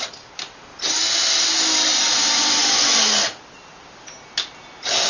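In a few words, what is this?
cordless drill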